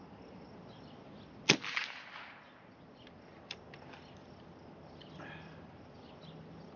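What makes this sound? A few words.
air rifle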